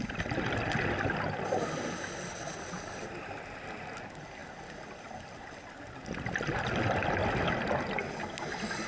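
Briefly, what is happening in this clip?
Scuba diver breathing through a regulator, heard underwater.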